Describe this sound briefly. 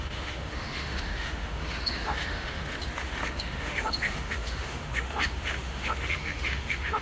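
Ducks quacking on and off, with small birds chirping throughout, over a steady low rumble.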